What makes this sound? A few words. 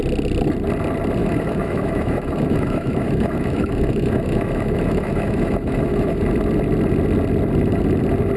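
aircraft engine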